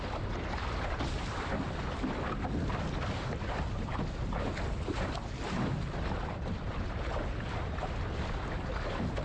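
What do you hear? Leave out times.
Constant wind buffeting on a deck-mounted camera microphone over water rushing and splashing along the hull of an RS600 dinghy driving through chop.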